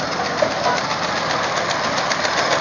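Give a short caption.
Ride-on miniature steam train running on a raised track.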